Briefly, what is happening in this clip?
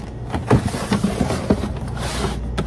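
Cardboard pudding-cup boxes being handled and set onto a pantry shelf: scattered knocks and bumps.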